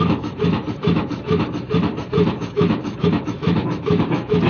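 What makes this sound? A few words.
diesel engine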